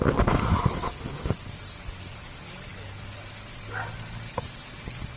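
Small wooden water-wheel fountain running into a dog pool: a faint steady hiss of water over a low steady hum. A short burst of knocks and scuffling opens it, and there is a small click about four seconds in.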